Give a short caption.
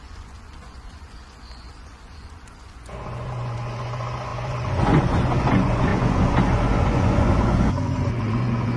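Falling water hisses steadily.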